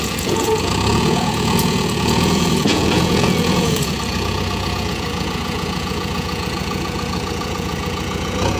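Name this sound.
backhoe engine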